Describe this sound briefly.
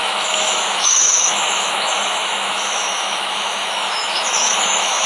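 Recorded bird calls from a bird-sounds app.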